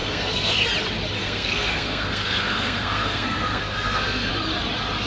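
Birds chirping in many short quick calls over a steady low hum.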